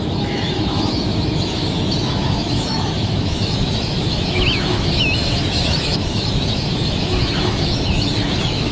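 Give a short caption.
Outdoor ambience of many birds calling and chirping over a steady background hiss and low rumble.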